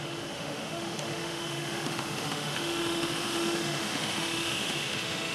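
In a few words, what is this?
model train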